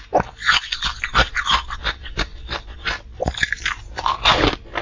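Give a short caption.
Frozen ice balls being bitten and chewed, close-miked: dense, irregular crunching of ice between the teeth.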